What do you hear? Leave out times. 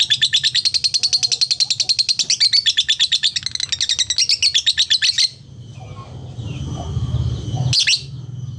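A caged lovebird calling.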